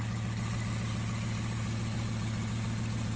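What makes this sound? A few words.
car engine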